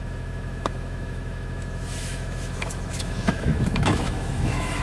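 Toyota Camry Hybrid's four-cylinder petrol engine idling steadily, heard from inside the cabin, running to charge the rebuilt high-voltage battery. A faint steady high whine sits over it, with a few light clicks and small handling noises in the second half.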